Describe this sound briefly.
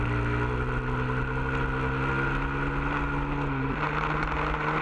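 Honda CRF100F dirt bike's single-cylinder four-stroke engine under hard riding, heard close up from the bike. Its pitch climbs steadily as it accelerates along the straights and drops sharply several times as the throttle is rolled off or a gear is changed for the turns.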